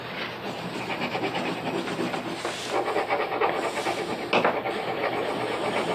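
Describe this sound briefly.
Wax crayon rubbing back and forth on paper in quick, even strokes, coloring in an area.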